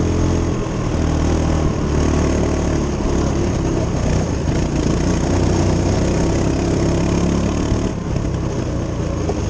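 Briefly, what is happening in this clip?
Coleman CT200U-EX minibike's single-cylinder four-stroke engine running while the bike is ridden, its pitch changing with the throttle.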